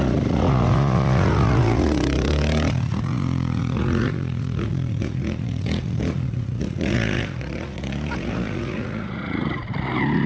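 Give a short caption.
Vintage enduro dirt bike engine, ridden along a forest trail, its revs rising and falling as the rider works the throttle.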